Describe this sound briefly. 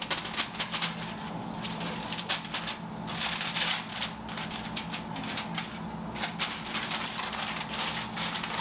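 Aluminium foil crinkling and crackling in many quick rustles as a foil pouch is cut and peeled open.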